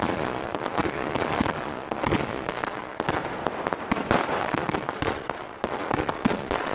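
Pyroland Hyper Maze compound firework cake (Goldglitter Blue, double crossette) firing continuously: a steady rush of launching comets under many sharp cracks, several a second, as the crossette comets split.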